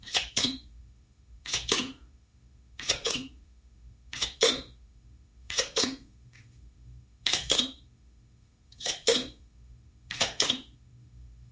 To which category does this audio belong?
Sound effects > Objects / House appliances